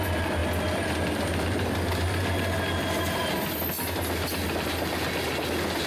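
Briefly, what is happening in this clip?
Diesel freight locomotive's air horn sounding a series of long blasts for a grade crossing, loud and close as the lead locomotives pass.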